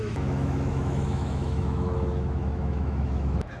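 Motor vehicle engine running steadily nearby, a low drone that holds one pitch and stops abruptly shortly before the end.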